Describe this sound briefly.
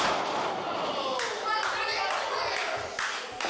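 Spectators shouting.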